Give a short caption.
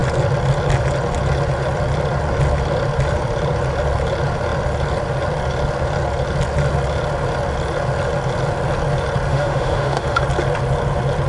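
Road bicycle riding on asphalt: steady tyre and drivetrain hum with wind rushing over the bike-mounted camera's microphone.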